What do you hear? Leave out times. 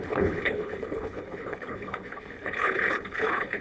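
Water rushing and splashing along the hull of a racing sailboat under way, with a few knocks from deck gear.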